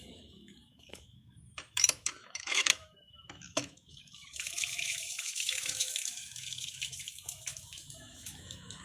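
A few sharp knocks and clatters about one and a half to three and a half seconds in, then water running and splashing steadily.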